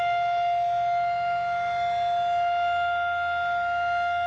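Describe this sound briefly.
Federal Signal 2001-SRN rotating electromechanical warning siren sounding its steady alert tone at one held pitch.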